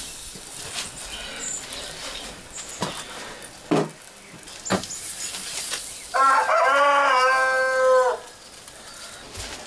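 A rooster crows once, a single call of about two seconds that begins some six seconds in. Before it come a sharp knock and, about a second later, a softer one.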